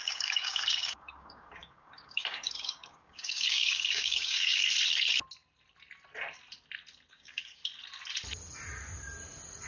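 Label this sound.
frying oil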